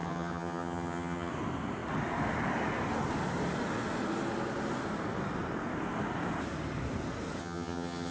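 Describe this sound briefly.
Road traffic noise, a steady wash of passing cars. It changes abruptly several times where the recording cuts between shots.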